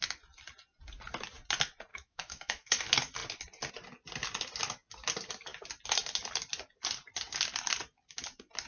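Close-up chewing of a protein bar: quick, irregular clusters of soft crackling and wet mouth clicks.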